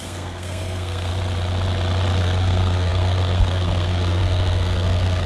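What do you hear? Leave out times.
Ford tractor's diesel engine running steadily.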